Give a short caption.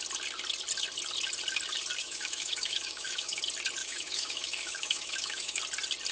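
Aquarium water trickling and dripping steadily, an even fine splashing patter that does not let up.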